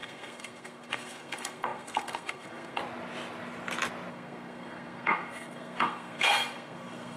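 Dishes and cutlery clinking and clattering: a run of light clinks, then three louder knocks in quick succession, over a steady low hum.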